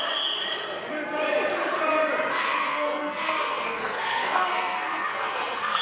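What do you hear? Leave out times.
Crowd of voices chattering and calling out, echoing in a large gym, with a basketball bouncing on the floor.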